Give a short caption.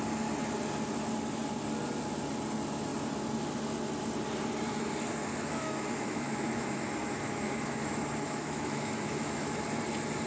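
Diesel engine of a tracked heavy machine running steadily while it travels, heard from on board.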